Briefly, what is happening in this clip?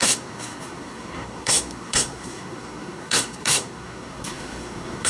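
A small electric motor, worked from the radio's throttle stick through a speed controller, runs with a high steady whine.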